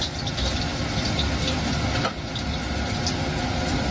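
Sliced shallots sizzling in hot oil in a stainless steel wok, stirred with a metal spatula that scrapes and ticks against the pan now and then, over a steady low rumble.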